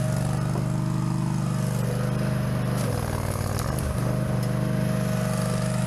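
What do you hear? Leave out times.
Small trencher's engine running steadily under load as its digging chain cuts a trench through soil.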